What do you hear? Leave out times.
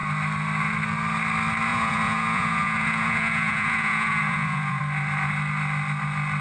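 Sport motorcycle engine running hard, its pitch rising and falling with throttle and gear changes, over a steady rush of wind noise.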